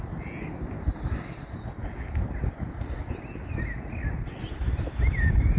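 Wind rumbling on the microphone, with a few small birds chirping in the background.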